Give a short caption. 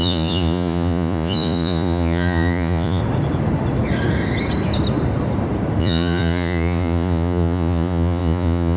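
Birds chirping: about half a dozen short, high calls over steady outdoor background noise.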